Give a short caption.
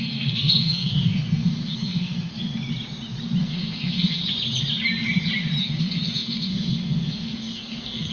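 Many birds calling and singing at once, a dense, continuous chatter of overlapping calls, over a low steady rumble.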